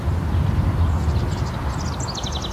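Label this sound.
songbird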